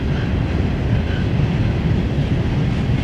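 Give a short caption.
Empty open-top hopper cars of a freight train rolling past: a steady low rumble of steel wheels on rail, with occasional clicks of wheels over the track.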